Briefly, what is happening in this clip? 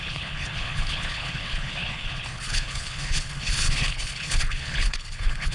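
Runners of a wooden sledge hissing and scraping over packed snow at speed.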